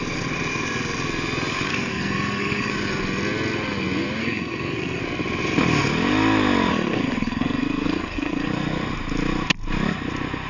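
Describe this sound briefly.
Honda CRF450R dirt bike's single-cylinder four-stroke engine running on a trail ride, revs rising and falling as the throttle is worked, with clatter from the bike over the rough ground.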